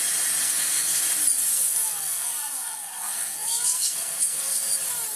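Electrolux Turbomatic Z380 vacuum cleaner motor running with a loud rush of air. About one and a half seconds in it drops in speed, then its whine slides down and up several times as the motor speed wavers rather than holding steady.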